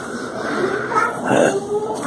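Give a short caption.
Hands striking and brushing against each other while signing, making sharp clicks and slaps at irregular intervals. Soft non-word vocal sounds and breaths from the signer's mouth run in between.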